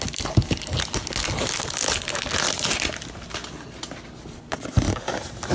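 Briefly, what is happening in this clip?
A hard-to-open blaster box of baseball cards being torn open: wrapper and cardboard tearing and crinkling in irregular crackles.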